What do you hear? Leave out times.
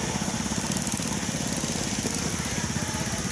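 Small single-cylinder go-kart engine running with a steady, rapid putter.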